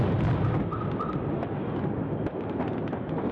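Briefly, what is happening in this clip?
New Year's fireworks and firecrackers going off all over a city at once: a dense, unbroken crackle of pops and bangs.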